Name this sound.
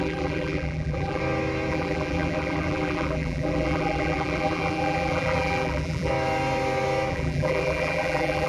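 train horn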